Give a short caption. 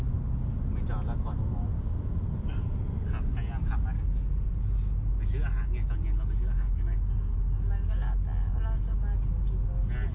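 Steady low road and engine rumble inside the cabin of a moving Ford Grand Tourneo Connect van, with quiet voices now and then.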